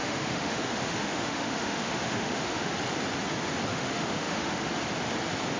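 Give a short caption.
Steady rush of large whitewater river rapids.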